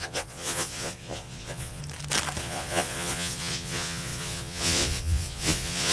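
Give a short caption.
Hands crinkling and tearing the packaging of a paper instant-food cup and ripping open foil seasoning sachets.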